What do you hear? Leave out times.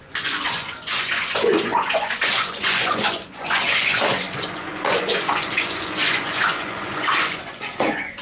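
Water poured from a plastic mug over bare feet, splashing onto a tiled floor in repeated pours.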